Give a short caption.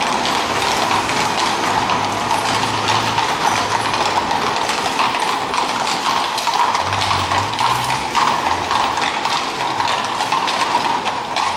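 Horse-drawn carriage approaching: hooves clopping and wheels rattling, growing steadily louder as it comes near.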